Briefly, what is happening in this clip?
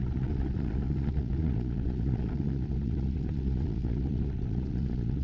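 Motorboat running steadily at speed: continuous engine noise mixed with rushing water from the wake and wind buffeting the microphone.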